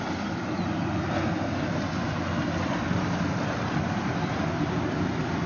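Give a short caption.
Outboard-powered patrol boats running through choppy inlet water: a steady engine drone under the rush of wake and waves, with wind buffeting the microphone.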